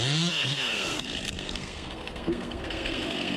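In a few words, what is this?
chainsaw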